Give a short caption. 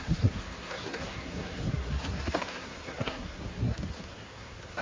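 Rain falling during a thunderstorm, with gusts of wind buffeting the phone's microphone in uneven low surges and scattered sharp ticks of drops.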